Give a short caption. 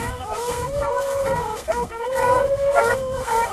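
Several beagles baying while running a rabbit.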